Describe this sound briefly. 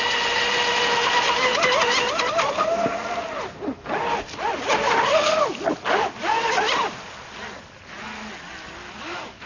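TechToys V24 radio-controlled powerboat's electric motor whining at speed.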